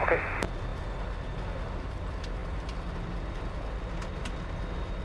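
The Comco Ikarus C42C ultralight's engine and propeller running at low taxi power, heard from inside the cockpit as a steady low drone. A brief voice over the radio comes just after the start.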